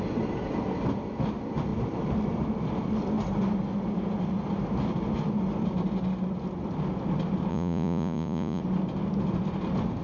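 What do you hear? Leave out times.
San Francisco cable car running along its rails with a loud, steady rumble from the car and its cable.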